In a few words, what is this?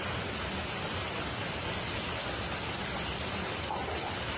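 pouring water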